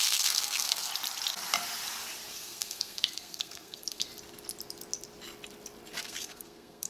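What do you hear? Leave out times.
Corn tortillas sizzling in hot oil in a skillet.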